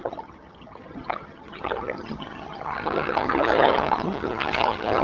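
Sea water lapping and gurgling against the rocky shoreline, faint at first and busier from about halfway.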